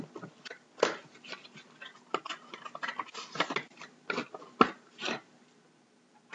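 A cardboard trading-card box being opened and emptied by hand: irregular crinkling, rustling and sharp scraping clicks of cardboard and packaging, dying away about five and a half seconds in, with one more rustle near the end.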